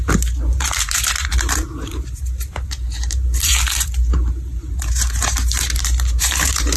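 Foil wrapper of a football trading-card pack being torn open and crinkled in several short bursts of tearing and rustling.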